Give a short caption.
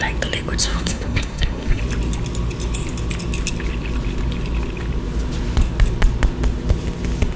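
Soft whispering close to the microphone in two stretches, over a steady run of fine clicks and taps from a glass perfume bottle being handled.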